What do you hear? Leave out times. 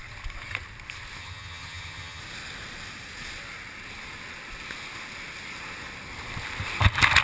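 Sea water rushing steadily past a kayak surfing waves, close to the microphone.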